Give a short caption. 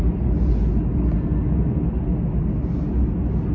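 Steady low background rumble with a faint hum running through it, with no distinct events.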